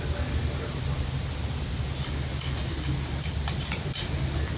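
Scissors snipping through a sock: a quick run of about seven faint, sharp snips in the second half, the last the loudest, over a low steady room hum.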